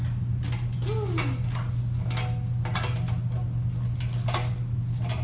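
Irregular light clicks and knocks from a child's small metal tricycle being ridden on a hardwood floor, over a steady low hum. A short falling vocal sound from a toddler comes about half a second in.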